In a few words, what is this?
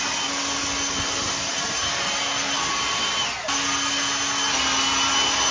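leaf blower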